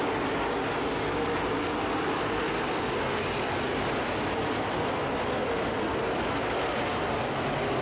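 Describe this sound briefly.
A pack of dirt late model race cars running their V8 engines at racing speed around a dirt oval, a steady loud roar with no let-up.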